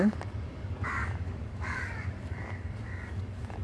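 A bird calling outdoors: four short calls from about a second in to just past three seconds, each roughly half a second to a second apart.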